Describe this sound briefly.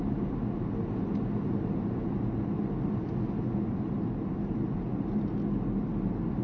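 Steady car road noise heard from inside the cabin while driving: low tyre and engine rumble.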